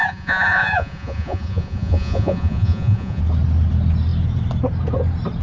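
Gamecock roosters: one crows briefly in the first second, in two parts, then soft clucks and small scattered clicks follow as the birds peck and scratch. A steady low hum runs underneath.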